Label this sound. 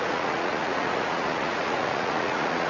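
rain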